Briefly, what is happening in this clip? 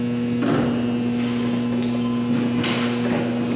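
A steady electrical hum with about six separate knocks and bangs scattered over it.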